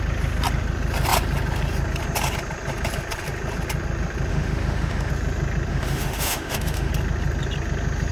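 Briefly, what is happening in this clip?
A vehicle engine idling steadily, a low even rumble, with a few sharp clicks scattered over it.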